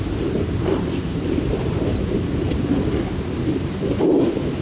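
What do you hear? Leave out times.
Open heathland ambience from a summer early morning.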